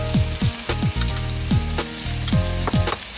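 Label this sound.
frying food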